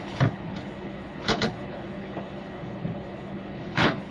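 Hands knocking and clattering against a Boeing 737-300 lavatory's waste-bin compartment and panels: one knock about half a second in, a quick double knock at about a second and a half, and the loudest knock near the end, over a steady hum.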